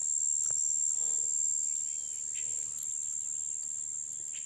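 Insects buzzing in a steady, high-pitched drone, a little louder in the first couple of seconds, with a few faint clicks.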